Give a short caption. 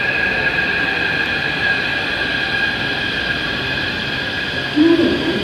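Taipei Metro C371-type refurbished train running into an underground station and slowing: its motor tones slide down in pitch as it brakes, while a steady high whine and the overall rumble grow louder as it nears the platform.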